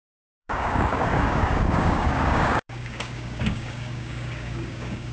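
Background noise from a camcorder's microphone: a loud, rough rumble starting abruptly just under a second in, cut off after about two seconds, then a quieter steady low hum with a few faint clicks.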